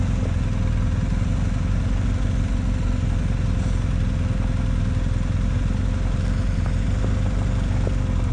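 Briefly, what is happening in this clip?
Off-road vehicle engine running steadily with no clear revving.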